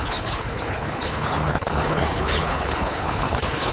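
Outdoor background noise: a low, steady vehicle rumble that swells for a couple of seconds, with faint, short, high chirps over it.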